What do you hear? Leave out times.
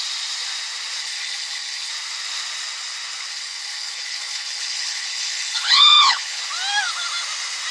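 Steady hiss of a fast whitewater river rushing past a raft.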